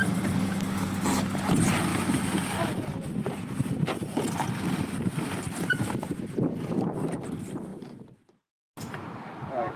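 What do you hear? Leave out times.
BMX bike riding back and forth on a mini ramp: tyres rolling over the ramp surface, with repeated knocks and thuds from landings and the bike's parts rattling.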